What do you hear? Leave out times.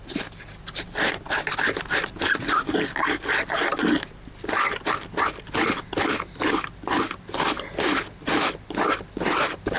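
Fingertips rubbing dried masking fluid off a black acrylic-painted paper page.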